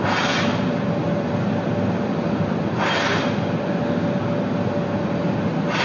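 A man's sharp, forceful breaths: three short blasts about three seconds apart, one with each muscle-up on a pull-up bar, over a steady background hum.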